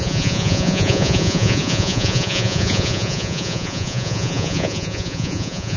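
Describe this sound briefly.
Steady rain falling close to the microphone, with many small sharp drop hits, and a dog chewing on a whole raw fish nearby.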